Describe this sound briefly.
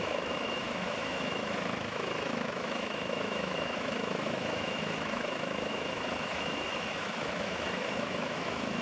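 Eurocopter EC135 P2+ helicopter running on the pad, its twin Pratt & Whitney PW206B2 turboshaft engines giving a steady high turbine whine over the rotor noise.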